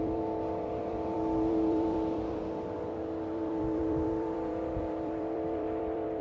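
Amethyst crystal singing bowl ringing with a sustained, multi-leveled harmonic tone: several steady pitches at once, the higher ones pulsing slowly as the bowl is moved. A steady rush of wind noise lies underneath.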